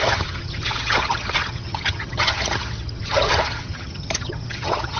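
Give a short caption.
Hands groping through shallow muddy water and mud, making irregular sloshes, splashes and wet squelches.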